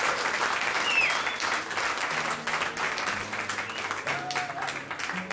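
Audience applauding with a few shouts or whistles, the applause dying away toward the end.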